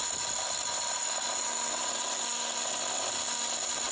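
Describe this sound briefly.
Milwaukee oscillating multi-tool with a metal-cutting blade buzzing steadily as it cuts through a steel Huck lockbolt on a semi truck frame.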